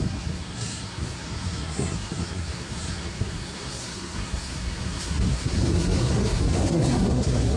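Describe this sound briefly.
Wind buffeting a phone's microphone outdoors.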